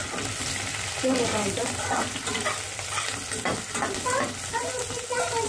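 Sliced onions sizzling as they fry in hot oil in a steel kadhai, stirred with a metal spatula that scrapes and clicks against the pan.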